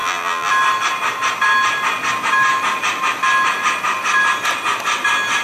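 HO-scale MTH Clinchfield Challenger model steam locomotive's onboard sound system: rapid steam chuffing with a bell ringing about once a second as the engine runs.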